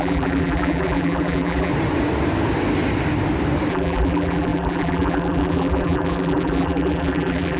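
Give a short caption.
Steady city road traffic and commuter-train noise, an even rumbling hum with no distinct events.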